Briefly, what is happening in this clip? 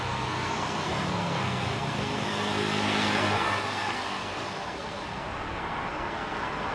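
Jet engines of Airbus A320-family airliners running on the runway: a steady rushing noise over a low hum.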